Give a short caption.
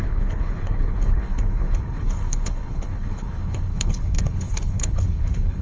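Car driving, heard from inside the cabin: a steady low rumble of engine and road noise.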